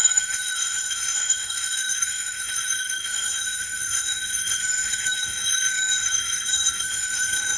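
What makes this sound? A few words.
sleigh bells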